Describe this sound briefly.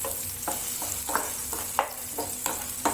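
Chopped red onion sautéing in hot oil and butter in a nonstick frying pan: a steady hissing sizzle.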